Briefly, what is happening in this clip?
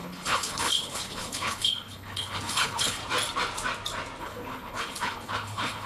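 Pit bull panting, with quick, repeated noisy breaths.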